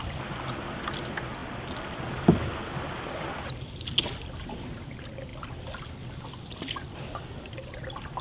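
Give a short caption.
Canoe paddling on calm water.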